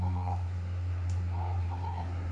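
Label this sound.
dove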